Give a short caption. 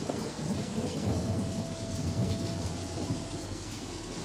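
Steady rain with rolling thunder.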